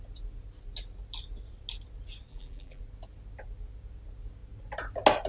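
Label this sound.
handling clicks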